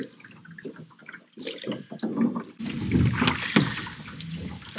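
Rowing a small rowing boat: oars dipping and pulling through the lake water, with water sloshing and a few knocks, louder from about three seconds in.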